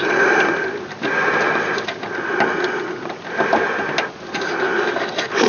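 Heavy, congested breathing close to the microphone, coming in roughly one-second breaths, with small clicks of plastic front-panel connector plugs being handled and pushed onto the motherboard header. A louder, sudden noise comes near the end.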